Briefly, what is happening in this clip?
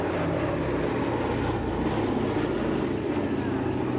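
Boeing B-17G Flying Fortress's four Wright Cyclone radial piston engines droning as the bomber flies past overhead.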